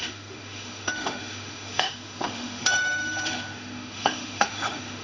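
A steel spoon stirring spiced raw mango pieces in a steel kadhai, scraping and knocking against the pan in irregular metal-on-metal clinks, a couple of which ring briefly. The pieces are being roasted in oil with their spices.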